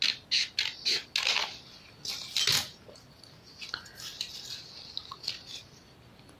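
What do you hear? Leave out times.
Scissors snipping through folded card-sheet paper in runs of quick cuts.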